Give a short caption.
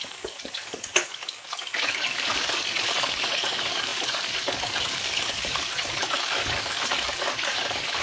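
Chicken frying in hot oil, first as scattered popping and crackling.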